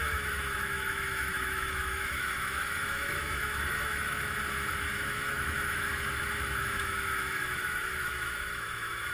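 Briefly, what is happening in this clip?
Snowmobile engine running steadily while riding over snow, its pitch wavering slightly with the throttle over a constant rushing noise.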